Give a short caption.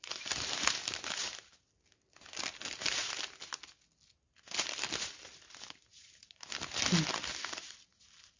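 Small clear plastic bags of diamond painting drills crinkling as they are handled one after another, in about eight bursts of rustling with short pauses between.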